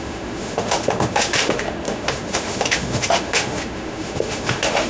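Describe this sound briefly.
Cats shifting and scrabbling in a cardboard box: irregular scratching, rustling and light knocks of claws and bodies against the cardboard, coming in clusters.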